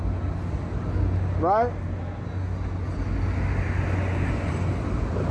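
Steady low rumble of city street traffic. One vehicle passes in the second half, a swell of noise rising and fading from about three to five seconds in.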